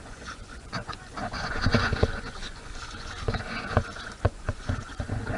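Footsteps on a wet gravel and mud riverbank: a string of irregular short crunches and scrapes over a low steady rumble.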